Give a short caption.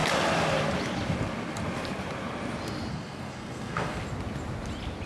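A motor vehicle passing by.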